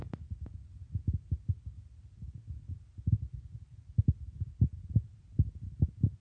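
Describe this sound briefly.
Domestic rabbits chewing parsley close to the microphone.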